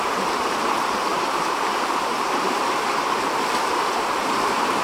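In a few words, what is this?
river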